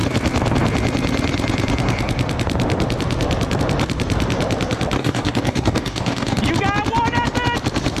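Paintball markers firing in rapid, continuous strings, more than ten shots a second. Near the end a voice shouts over the firing.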